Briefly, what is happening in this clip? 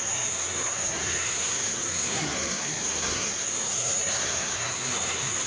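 Align T-Rex 500 electric RC helicopter flying aerobatics: a loud, high-pitched whine from the electric motor and pinion gearing that wavers slightly in pitch as the load changes, over the steady sound of the spinning main rotor.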